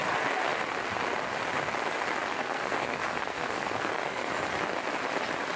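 Steady rain falling on the umbrellas and plastic sheeting held over a film camera, a dense, even crackle of drops with no let-up.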